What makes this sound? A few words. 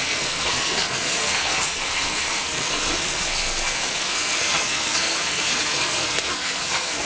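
noise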